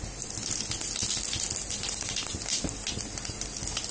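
Cumin seeds sizzling and crackling as they hit hot mustard oil in a kadai, starting about half a second in as a dense, steady crackle of tiny pops.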